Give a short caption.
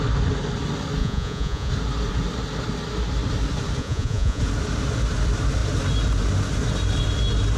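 A motor vehicle running on the wet road.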